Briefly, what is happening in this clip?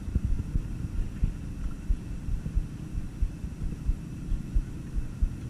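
Low, irregular rumble of quick thumps from wind buffeting and handling on a close camera microphone, with a faint steady high whine behind it.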